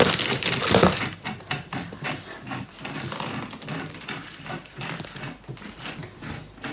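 Plastic packaging crinkling loudly for about the first second, then fainter rustling and light scattered clicks as the parts are handled.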